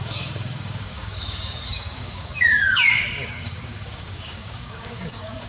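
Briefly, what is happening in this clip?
Birds calling in the trees.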